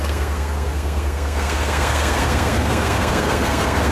五結鄉季新村, Yilan County - Sound of the waves
Hot weather, In the beach, Sound of the waves, There are boats on the distant sea
Zoom H6 MS+ Rode NT4